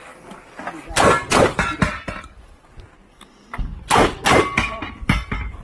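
Side-by-side double-barrel shotgun firing two quick pairs of shots, one pair about a second in and the other about four seconds in, with clicks and clanks of the action being reloaded in between. Hit steel targets give a short ring after the second pair.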